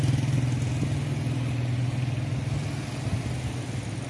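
A motor vehicle engine running steadily, its sound fading gradually as it moves away.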